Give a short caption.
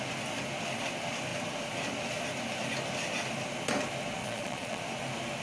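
A metal ladle stirring thick gravy in a kadai, with a few sharp clinks of the ladle against the pan over steady background kitchen noise.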